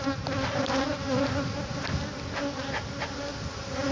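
Honeybees buzzing around an opened hive: a steady droning hum, with a few faint clicks about one and two seconds in.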